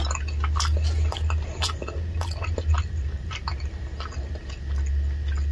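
A person chewing a mouthful of soft fermented herring, with faint wet mouth clicks that come more often in the first half. A steady low hum runs underneath.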